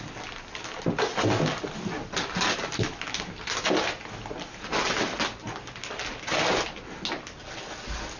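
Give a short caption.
Groceries being packed by hand into a cardboard box: irregular knocks and thuds of items set against the cardboard, with packages rustling and crinkling.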